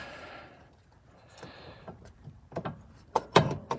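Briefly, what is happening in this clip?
A man's heavy breaths as he strains under a car fitting a starter motor.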